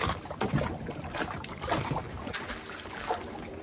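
Lake water lapping against a floating dock, with a few sharp knocks and handling noises; the loudest knock comes under a second in.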